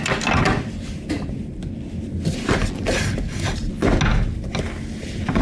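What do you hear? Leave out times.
Steel hog rings being cut and yanked off a car-seat cover with pliers: irregular sharp metallic clicks and snips, one after another.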